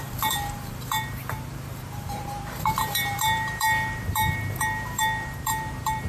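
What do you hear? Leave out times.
A bell hanging from a sheep's collar clanking irregularly as the sheep moves and grazes, each strike ringing briefly.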